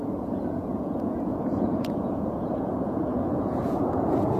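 Avalanche rumbling down the mountainside: a steady low roar that grows slightly louder, with a single click about two seconds in.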